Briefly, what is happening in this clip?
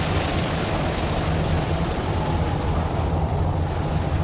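Steady rushing noise with a low rumble beneath it.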